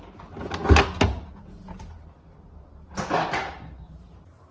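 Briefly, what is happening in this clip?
Household cleaning products being lifted out and set down inside an under-sink cabinet: rustling packets and a few knocks and thumps.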